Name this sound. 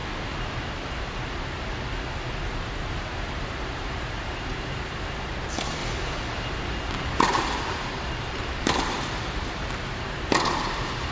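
tennis racket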